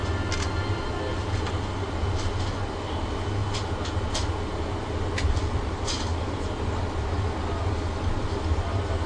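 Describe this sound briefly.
Airbus A350-900 cabin noise during taxi: a steady low rumble from the Rolls-Royce Trent XWB engines at low thrust and the rolling aircraft, with scattered sharp clicks and knocks.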